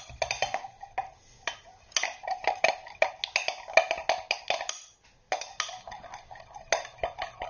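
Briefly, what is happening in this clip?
Wooden stirring stick scraping and clinking against the sides of a Pyrex glass measuring jug while stirring green colourant into liquid soft-plastic lure mix.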